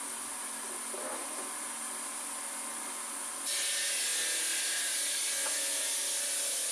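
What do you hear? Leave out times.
Marble-cutting circular saw running as its blade grinds through a marble slab: a steady, harsh grinding hiss.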